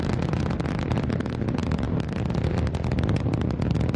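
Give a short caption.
Northrop Grumman Antares rocket's first stage, two RD-181 engines, running at full thrust during ascent: a loud, steady rumble full of rapid crackling.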